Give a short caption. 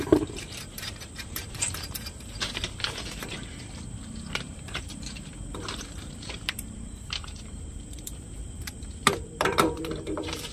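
Irregular metallic clicks and clinks of a hand tool working the bottom fitting of a transformer's silica gel breather.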